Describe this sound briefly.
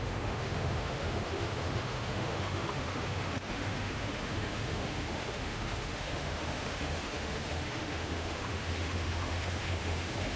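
Small rock waterfall splashing and running steadily into a pool.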